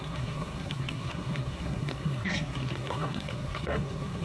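A pet cat eating from a bowl, with its face pushed into it: scattered small crunching clicks of chewing, and one louder knock about two and a half seconds in.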